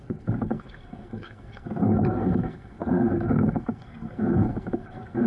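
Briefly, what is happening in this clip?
Kayak paddle strokes dipping and splashing in river water, in uneven runs.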